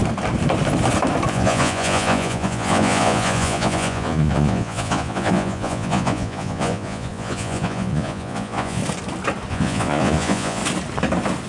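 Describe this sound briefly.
Bent sheet-metal panels being hauled and dropped on a pile of loose bricks: scraping, rattling metal and knocking brick, with several louder clanks spread through it.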